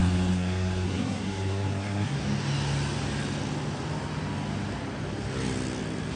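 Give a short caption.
Road traffic close by: engines of vans and motorcycles running, their hum rising and falling as they pass.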